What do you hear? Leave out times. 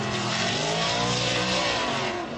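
Ford Mustang RTR drift car sliding under power.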